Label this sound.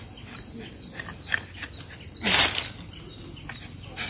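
outdoor ambience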